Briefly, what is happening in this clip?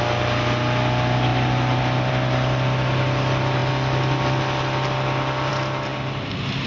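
MerCruiser 3.0 L LX four-cylinder sterndrive engine running at speed, pushing the boat across the water, with the rush of water and wind.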